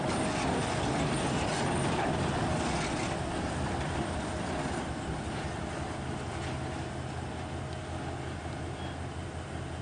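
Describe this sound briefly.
FS D.245 diesel shunting locomotive running slowly past, its engine running and its wheels clicking on the track.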